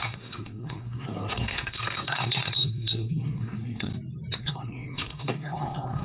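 Screwdriver clinking and scraping against the metal end housing of a spin-dryer motor while its screws are worked loose: a string of sharp metallic clinks, thickest in a quick run of ringing clinks about one and a half to two and a half seconds in, over a low steady hum.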